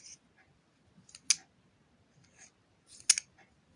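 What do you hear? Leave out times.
Metal parts of a Pentacon microscope camera adapter being turned and unscrewed by hand.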